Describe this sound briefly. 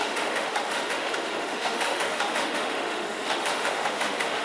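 Hokuso Railway 7300 series electric train passing close by, its wheels clattering in rapid clicks over the junction's points and rail joints.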